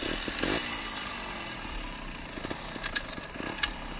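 Trial motorcycle engine running. Its revs fall away over the first couple of seconds, then it runs steadily, with two sharp clicks near the end.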